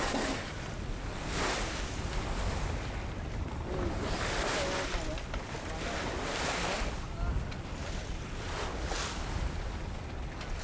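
Sailing yacht's hull pushing through choppy water under sail: repeated splashes of the bow wave against the hull, a couple of seconds apart, over steady wind buffeting the microphone.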